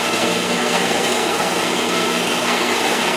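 Drill press running steadily, its boring bit cutting a hole through a plywood board: a steady motor hum under a rough cutting and chipping noise.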